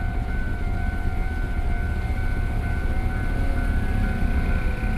Sec., Zhongshan Rd., Luodong Township - Railroad crossing
Rainy Day, Crossroads, The sound from the vehicle, Railroad crossing, Train traveling through, Zoom H4n+ Soundman OKM II
Luodong Township, Yilan County, Taiwan, 7 November